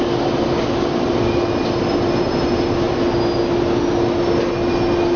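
JNR 103 series electric train's blower running steadily while the train stands ready to depart: a constant hum over a continuous rush of air.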